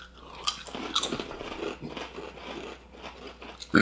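Crisp tomato-and-paprika potato chips being bitten and chewed by two people: irregular crunching with a few sharper cracks.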